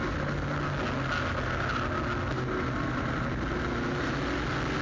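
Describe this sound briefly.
Sport compact race car's engine running at racing speed, heard from inside the car over loud wind and road noise, its pitch climbing several times as it accelerates.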